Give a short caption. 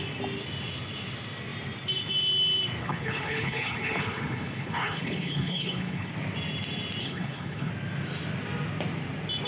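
Steady road traffic rumble with repeated short horn toots sounding on and off.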